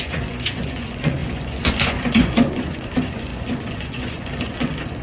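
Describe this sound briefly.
Freshly waxed bicycle chain running quietly over the rear cassette and derailleur pulleys as the pedal is turned by hand, a steady soft whir with scattered ticks and clicks from the drivetrain and rear hub. The wax has been broken up enough that the chain flexes smoothly and runs quietly.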